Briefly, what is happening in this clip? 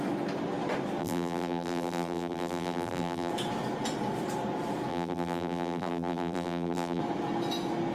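Machinery of a biomass gasification plant running with a steady mechanical drone, broken by a few short knocks and clanks.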